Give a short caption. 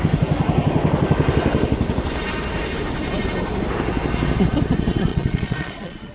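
Boeing CH-47 Chinook tandem-rotor helicopter passing close with a rapid, even beat from its rotor blades.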